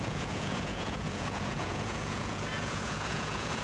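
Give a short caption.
Steady engine hum and road noise of a moving vehicle in traffic.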